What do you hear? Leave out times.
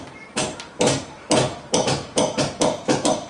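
Hammer blows on a timber roof beam.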